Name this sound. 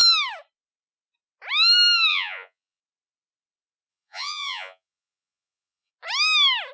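kitten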